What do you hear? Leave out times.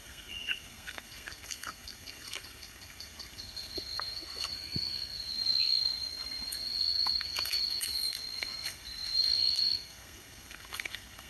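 A night insect trilling at one high, steady pitch.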